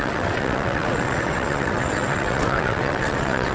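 Steady city street traffic noise, an even rumble and hiss, with faint voices mixed in.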